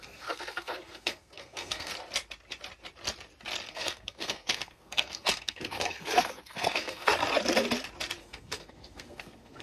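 Crunching and scraping of snow and ice around a freshly drilled ice-fishing hole as it is cleared by hand, a dense run of quick clicks and scrapes.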